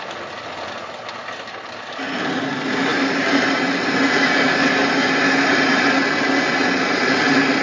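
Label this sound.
metal lathe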